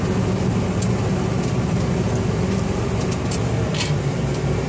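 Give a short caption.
Vervaet Beet Eater 617 six-row sugar beet harvester at work, a steady engine and machinery drone heard from inside a neighbouring cab.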